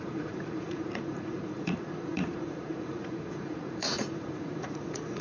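A few short clicks and taps from a metal measuring spoon and a plastic bottle being handled at a table, the sharpest click about three and a half seconds in. A faint steady low hum runs underneath.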